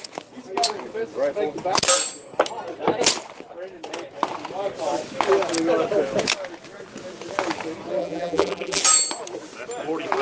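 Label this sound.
pistol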